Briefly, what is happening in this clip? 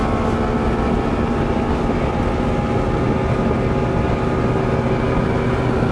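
Mercury 200 two-stroke V6 outboard running at high speed, a steady loud drone, with wind on the microphone.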